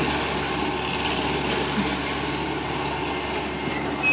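Tractor engine idling steadily, with a short knock near the end.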